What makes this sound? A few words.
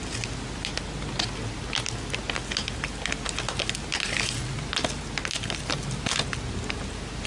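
bonito flakes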